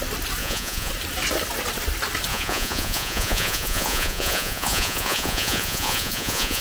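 Footsteps of someone walking, a sharp step every half second to second, over a low rumble.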